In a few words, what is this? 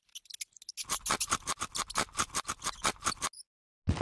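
guinea pig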